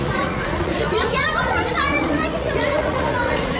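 A group of children chattering and calling out, their high voices overlapping, over the babble of a crowd.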